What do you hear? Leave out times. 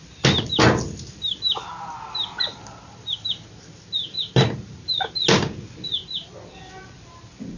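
A chick peeping: short, high, falling peeps, often in pairs, repeated throughout.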